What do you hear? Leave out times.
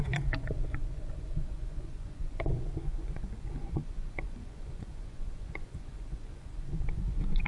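Muffled low rumbling of water moving over a camera held underwater.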